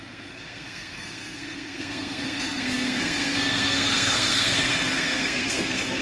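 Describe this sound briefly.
Class 56 diesel locomotive.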